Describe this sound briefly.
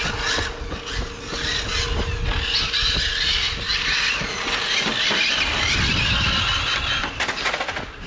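Hobao Hyper GTS 1/8 electric RC GT car with a brushless motor on a 6S battery, running hard laps: a high-pitched whine and tyre squeal that swell and fade several times as the car comes near and goes away.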